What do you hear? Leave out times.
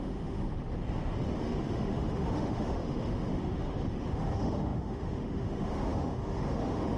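Wind rushing over a GoPro's microphone during a fast downhill ski run, mixed with skis scraping over groomed snow; a loud, steady rush that swells and eases a little with the turns.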